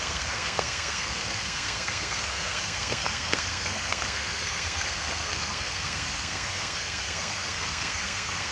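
Steady rain falling, an even hiss with a few sharper ticks of single drops, the clearest about three and a half seconds in.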